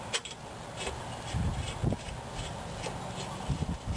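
Light metallic clicks and scraping as a rear disc-brake caliper bolt is fitted and started by hand, with a few dull thumps around the middle and near the end.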